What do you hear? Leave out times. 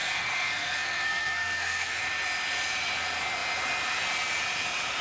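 McDonnell Douglas MD-83 jetliner's Pratt & Whitney JT8D engines whining steadily over a rush of jet noise as it taxis past.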